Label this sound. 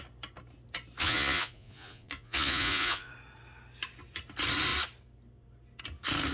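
power tool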